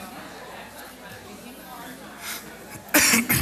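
A person coughing twice, loud and close together, over faint murmuring in the room near the end.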